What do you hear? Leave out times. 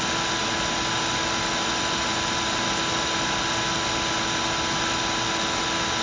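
Vacuum cleaner motor running continuously at one speed: a steady whine over a rush of air, with no change in pitch or loudness.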